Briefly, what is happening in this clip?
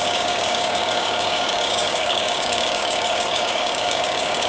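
Class 67 diesel locomotive, with its EMD two-stroke V12, idling steadily while standing at the platform, with a constant whine over the engine's running.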